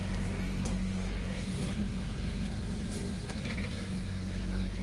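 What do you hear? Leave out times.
Engine-driven Lincoln Pipeliner 200D diesel welding machine running steadily with a low, even hum.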